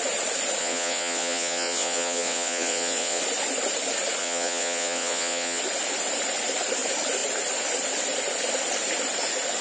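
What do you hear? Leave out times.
Small rocky forest stream trickling and splashing over stones into a pool: a steady rush of running water.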